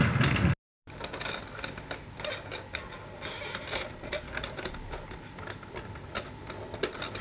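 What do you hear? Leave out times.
Small electric motors and gears of toy trams whirring and rattling as they drive, in several short clips whose sound changes abruptly with brief silent breaks.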